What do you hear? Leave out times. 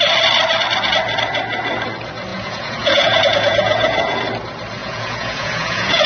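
Metal lathe running with a large twist drill in the tailstock boring into a spinning aluminium workpiece.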